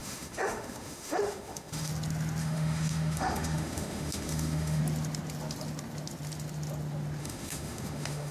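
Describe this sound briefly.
Log fire crackling, with sharp pops throughout.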